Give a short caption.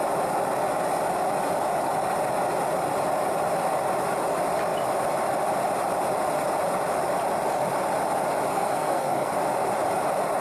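Propane torch burner firing into a small crucible furnace: a steady, even rush of gas flame.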